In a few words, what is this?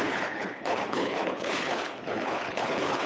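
fireworks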